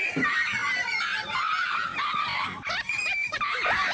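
A frightened dog yelping and squealing shrilly, breaking into a quick run of short yelps and barks toward the end.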